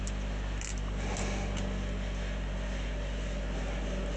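Steady low hum with a few faint clicks of small plastic model-kit parts being pressed together by hand, most of them in the first second and a half.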